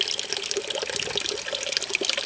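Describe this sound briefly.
Steady trickle of water with small drips, running into a small artificial drinking pool.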